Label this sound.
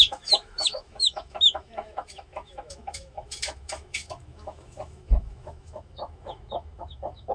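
hen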